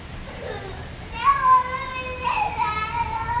Kleiststrasse Mannheim - Kasimir Malewitsch eight red rectangles
before the rain
Mannheim, Germany, 30 July 2017